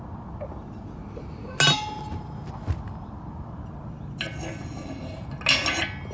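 Steel parts of a welded rocket stove clinking as they are handled: two loud, ringing metal clinks about one and a half and five and a half seconds in, with lighter metallic taps between.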